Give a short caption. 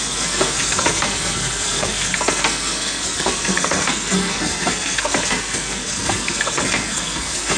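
Full-automatic induction brazing machine for saw-blade teeth running: a steady hissing noise with frequent irregular clicks and clacks from its mechanism.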